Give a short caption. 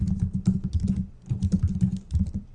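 Typing on a computer keyboard.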